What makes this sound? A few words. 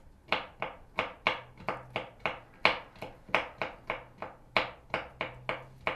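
toothpick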